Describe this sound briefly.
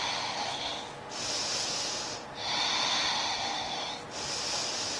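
A woman's slow, even breathing, picked up close by a clip-on microphone.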